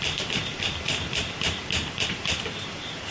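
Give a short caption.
Pencil strokes on drawing paper.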